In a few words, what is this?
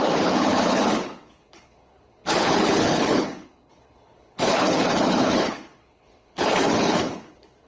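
impact wrench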